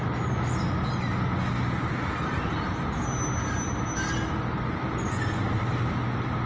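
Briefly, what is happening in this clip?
A boat's engine running steadily, a low drone that holds level throughout.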